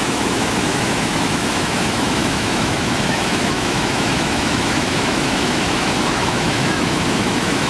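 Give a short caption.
Chagrin Falls in high, muddy flow: a steady, unbroken rush of water pouring over the ledge and churning in the pool below.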